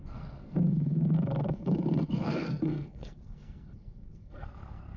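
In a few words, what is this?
lion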